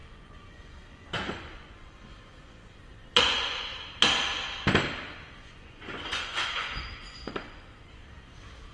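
Steel hooligan bar struck and levered against a steel door's edge at the lock, trying to force the bolt out of its receiver: a series of sharp metallic clanks, each ringing briefly, the loudest two about three and a half and four seconds in.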